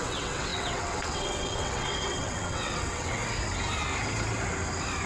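Steady outdoor background noise with a low hum, and a few faint, short, high chirps over it.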